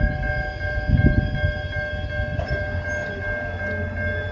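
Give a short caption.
Steel passenger cars rolling past over the rails.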